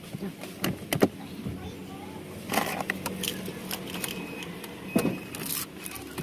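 Plastic clicks, knocks and scrapes of an aftermarket head unit and its dash trim being handled and pushed into the dashboard, with crinkling of the unit's plastic wrapping, over a faint steady hum.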